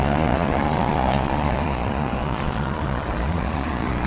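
Steady road traffic noise from cars on a busy multilane city street.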